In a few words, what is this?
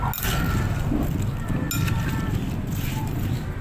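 spoon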